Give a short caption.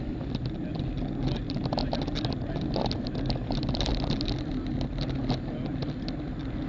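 Steady wind and tyre noise from a road bike riding along, with scattered light clicks and ticks.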